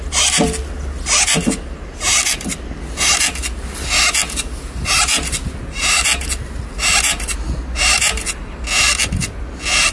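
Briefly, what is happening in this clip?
Outdoor air-walker exercise machine being striden on.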